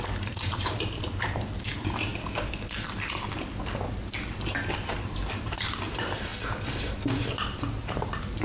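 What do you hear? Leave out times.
A person eating spicy black bean noodles: steady wet chewing and mouth noises.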